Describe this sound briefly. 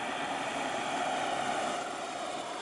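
Radio-controlled scale model Kamov Ka-32 helicopter in flight, its power plant and rotors running with a steady pitched whine.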